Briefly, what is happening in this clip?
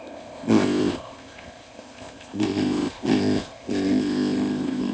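Dirt bike engine revving in repeated bursts, its pitch rising and falling as the throttle is opened and shut, with short quieter gaps between.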